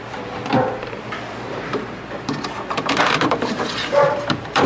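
Scattered clicks and knocks of hands working at the window glass and bare steel inner door panel of a car door, with one sharp knock near the end.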